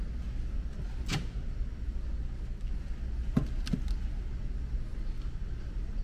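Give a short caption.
Steady low rumble of the ferry's engine, which keeps the ship vibrating.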